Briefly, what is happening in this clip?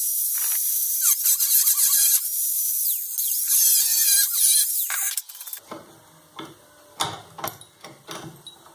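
Angle grinder with an abrasive disc cutting into a clamped steel plate.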